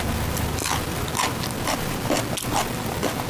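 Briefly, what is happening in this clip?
Close-miked eating sounds.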